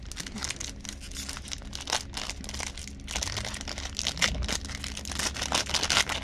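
A 1992 Studio baseball card pack being torn open by hand: a continuous irregular crackle of the crinkling wrapper, then the clear plastic inner wrap rustling as the cards are pulled out near the end.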